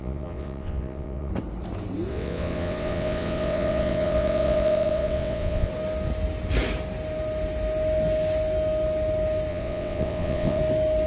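An electric motor spins up about one and a half seconds in, its whine rising quickly and then holding at a steady pitch. A brief rush of noise comes about six and a half seconds in.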